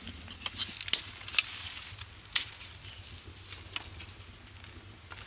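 Small twig fire crackling and snapping in an earthen fireplace, with light wooden knocks as dry sticks are pushed into it. The snaps are irregular, with a few sharper pops around a second and a half and two and a half seconds in.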